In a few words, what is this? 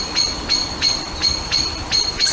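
owl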